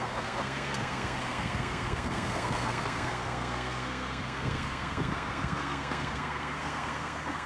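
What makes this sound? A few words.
engine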